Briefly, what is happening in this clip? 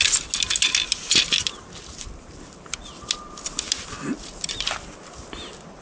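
Tent fabric rustling and swishing.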